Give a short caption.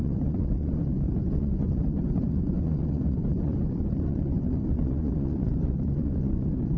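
Boeing 757 jet engines at takeoff power heard from inside the passenger cabin.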